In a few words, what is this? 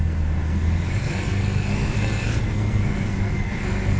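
car engine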